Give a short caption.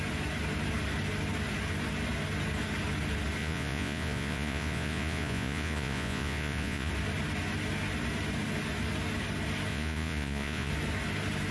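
Bosch Series 6 i-DOS front-loading washing machine tumbling wet laundry during the wash: a steady drum-motor hum with the heavy load turning over in the drum, without pauses.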